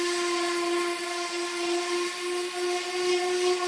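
Electric random orbital sander with 320-grit paper running on sheet aluminum: a steady motor whine with a hiss from the pad on the metal.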